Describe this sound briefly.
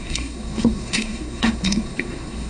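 A spoon scooping and scraping spicy crab marinade and crab pieces on a ceramic plate, with irregular sharp clicks of the spoon against the plate. Chewing sounds run between the clicks.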